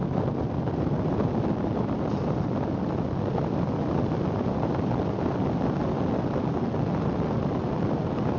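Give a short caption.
Car engine accelerating hard from a rolling start.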